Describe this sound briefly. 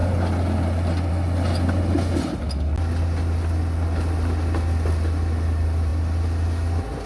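Heavy construction machinery running: a loud, low diesel engine drone that shifts in pitch and load many times, with mechanical noise over it.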